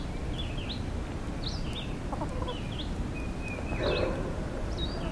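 Young chicks peeping: many short, high cheeps that rise and fall, a few every second, with a lower chicken call about three and a half seconds in.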